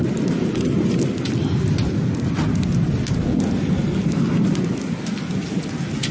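Storm wind rumbling unevenly against the microphone, with scattered raindrops ticking on it.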